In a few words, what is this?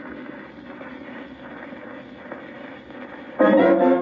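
record player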